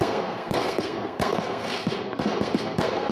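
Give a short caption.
Total Turmoil single-ignition firework barrage cake firing: a dense, unbroken run of launches and bursts, with sharp bangs over continuous crackling.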